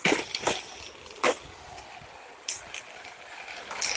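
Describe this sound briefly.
Flat fire attack hose from a Minuteman load sliding off the engine and scraping along asphalt as it pays out, with scattered knocks and clicks of gear and couplings.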